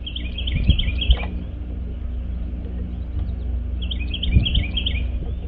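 Songbird singing two short trilled phrases, each a quick run of repeated down-slurred notes, the second about four seconds in, with a few low thumps underneath.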